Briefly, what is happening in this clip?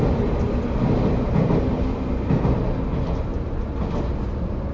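Sotetsu 9000 series electric train running between stations, heard from inside the passenger car: a steady rumble of wheels and motors with a faint tone that fades early on, the whole growing slowly quieter.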